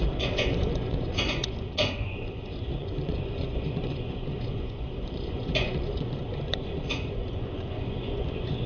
Dunkerque, Francia - Paroi metallique dans le vent
Contact microphone, paroi métallique dans le vent du nord
France métropolitaine, European Union, 1 April 2013, ~11:00